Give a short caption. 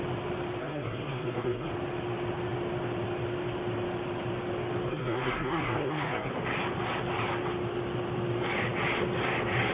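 Electric detail sander running with a steady hum, its triangular pad rubbing on bare wood.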